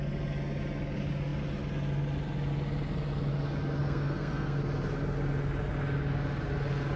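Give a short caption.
Police helicopter circling overhead.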